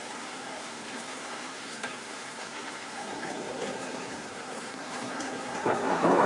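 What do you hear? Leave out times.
Steady rain falling through a thunderstorm.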